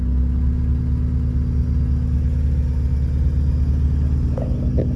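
Honda Civic engine idling steadily, heard from inside the cabin, with a few faint clicks near the end.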